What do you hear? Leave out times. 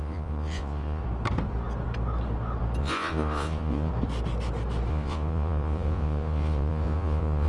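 Cordless drill-driver backing screws out of wooden deck boards in short runs.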